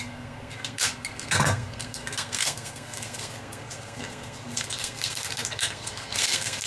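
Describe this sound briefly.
Plastic wrapper of a 2019 Donruss baseball card pack crinkling and tearing as it is opened, faint.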